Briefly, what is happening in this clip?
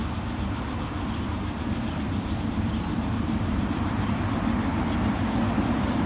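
Steady high-pitched insect chirring from the summer vegetation.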